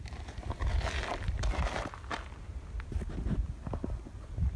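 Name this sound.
handling noise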